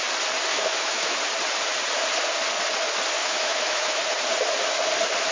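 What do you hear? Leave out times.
Swimming pool ambience: an even rush of water and swimmers' splashing blended into a steady hiss, with a steady hum underneath.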